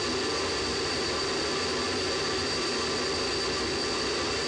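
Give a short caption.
Space Shuttle solid rocket booster burning in powered ascent, heard through its own booster-mounted camera: a loud, steady rushing noise that does not change, with a thin steady high whine over it.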